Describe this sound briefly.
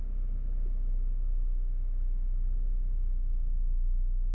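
Steady low rumble of a car's engine and road noise heard from inside the cabin while driving.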